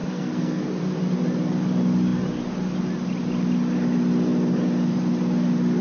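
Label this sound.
engine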